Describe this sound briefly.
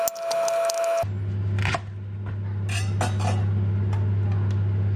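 Kitchen knife cutting leeks on a plastic cutting board.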